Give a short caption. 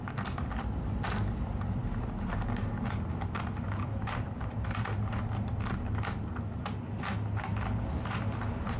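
Irregular light plastic clicks and ticks from a motorized Thomas Cranky toy crane's mechanism, over a steady low hum, as its hook is worked down. The hook is sticking and not lowering properly.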